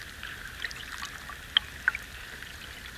river flow listened through underwater microphones